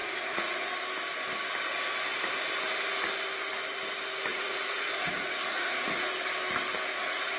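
Electric hand mixer running steadily, its beaters whisking a thick custard-and-cream mixture in a bowl.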